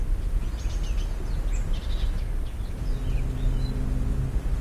Little rain, birds et siren
Field-recording, Rain